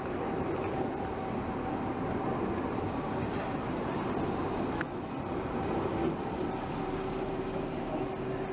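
Škoda 15T low-floor articulated tram moving slowly past at close range, its running gear rumbling over the street track, with a steady whine from its drive that drops to a lower tone near the end.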